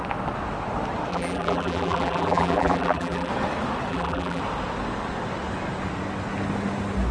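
A car driving past on a downtown street, loudest about two and a half seconds in, over steady traffic noise with a low hum.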